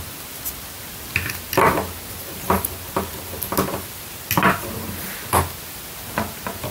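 Plastic K'nex rods and connectors clicking and knocking as they are fitted together by hand: about ten short, separate clicks at irregular gaps, the loudest about one and a half seconds in.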